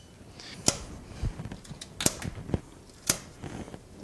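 About five sharp, separate clicks and light knocks, scattered over a few seconds against a faint steady background.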